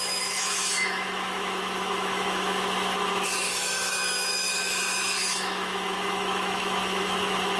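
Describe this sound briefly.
Electric power tool cutting or smoothing wood.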